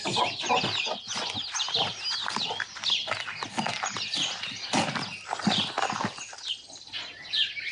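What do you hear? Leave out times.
A hen clucking in a fast, steady run, while ducklings and chicks peep in high chirps.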